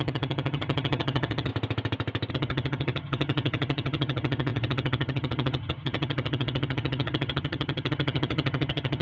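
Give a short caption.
Small boat engine running steadily under way, heard from aboard the boat, a low hum with a fast, even pulsing.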